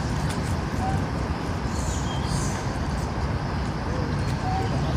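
Outdoor ambience: a steady low rumble with a few faint, short animal calls, one about a second in and another near the end.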